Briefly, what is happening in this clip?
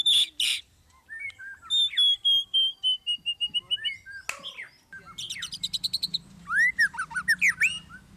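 White-rumped shama singing: a very fast rattle of rapidly repeated high notes.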